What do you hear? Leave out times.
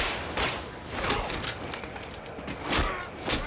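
Action-film fight sound: irregular gunshots and heavy hits in a close-quarters fight, with short shouts or grunts between them.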